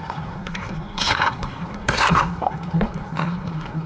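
Hands mixing a wet masala marinade into raw chicken pieces, squelching irregularly, with two louder wet squelches about one and two seconds in.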